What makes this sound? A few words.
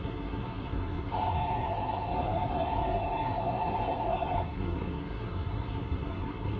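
bell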